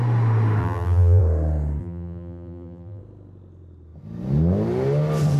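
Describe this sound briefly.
Ford Focus RS Mk3's turbocharged 2.3-litre four-cylinder accelerating past, its note rising.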